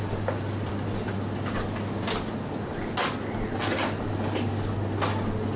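Footsteps on a hard shop floor, a handful of unhurried steps at irregular spacing, over a steady low hum.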